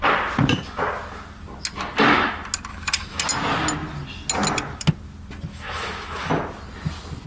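A steel spanner clinking against engine metal at the timing-belt tensioner, several sharp clicks, with rustling handling noise between them.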